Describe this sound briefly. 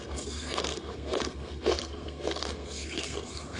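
Hard lumps of charcoal being chewed, crunching and crackling densely throughout.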